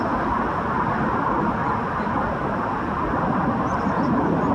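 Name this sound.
ambient noise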